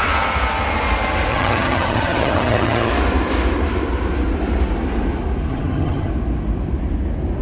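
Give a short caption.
Airliner passing close by.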